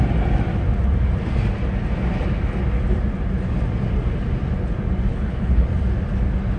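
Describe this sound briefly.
Diesel-hauled double-stack container freight train passing close by.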